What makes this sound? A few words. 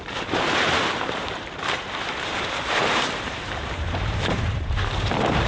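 tent fabric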